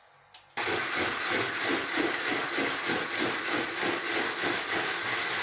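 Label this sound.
blender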